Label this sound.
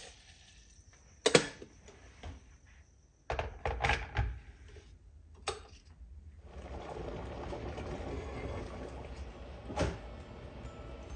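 water tap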